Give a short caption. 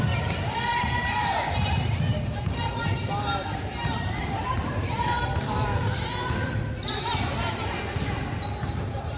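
Basketball being dribbled and bouncing on a hardwood gym floor, with sneakers squeaking and players and spectators calling out. Everything echoes in the large gym.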